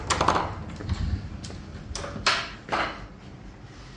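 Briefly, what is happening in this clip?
Irregular footsteps and sharp knocks, about eight of them, spaced unevenly, as someone walks through a doorway into a room.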